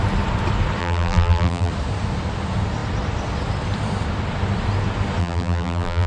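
Steady low rumble and hiss of outdoor riverbank ambience: flowing river water and wind on the microphone, with a brief louder swell about one and a half seconds in.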